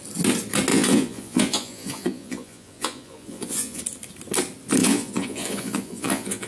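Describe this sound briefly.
Small metal clicks and rattles of a hand screwdriver driving in the mounting screws of a new Briggs & Stratton InStart electric starter motor.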